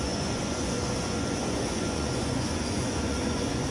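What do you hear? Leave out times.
Roller-type veneer dryer line running: a steady, even machine drone with faint steady whines running through it.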